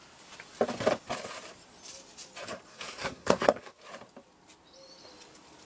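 Plastic plant pots and a seed tray being handled: a run of rustling knocks and clatters lasting about three and a half seconds, loudest about a second in and again near three and a half seconds.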